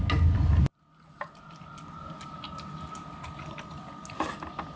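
A loud low rumble that cuts off abruptly about a second in, then a golden retriever puppy eating from a bowl: faint wet chewing with a few clicks, over a faint steady hum.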